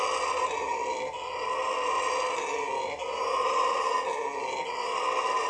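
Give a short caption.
Red howler monkey howling.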